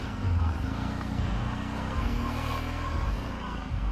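Motorcycle engine running as the bike rolls slowly at low speed, its pitch rising a little and easing off again around the middle.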